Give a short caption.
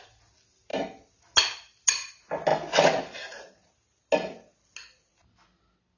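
Metal spoon scraping and knocking against a pan and a glass bowl while cooked potato filling is scooped out of the pan.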